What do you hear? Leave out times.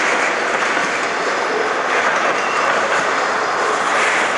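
Coal hopper wagons of a freight train rolling past close by.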